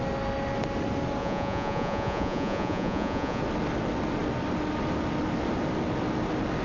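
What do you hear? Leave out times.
Honda CBR1000 inline-four motorcycle being ridden: a steady rush of wind and road noise.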